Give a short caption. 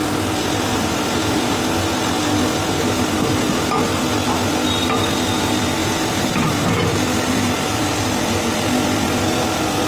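The motor and pump of a hydraulic press run with a steady hum, and steel die rings knock and clink as they are stacked by hand.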